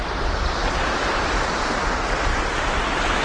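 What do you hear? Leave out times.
Black Sea surf washing steadily on the shore, with wind buffeting the microphone in a low rumble.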